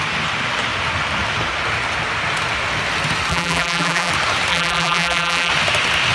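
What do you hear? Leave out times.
Model trains running on the track: a steady rolling hiss of wheels on rail over a low motor hum.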